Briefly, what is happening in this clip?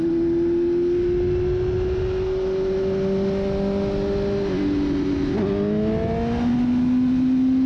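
BMW S1000RR's inline-four engine running at a steady highway cruise, its pitch drifting slowly, over a rush of wind.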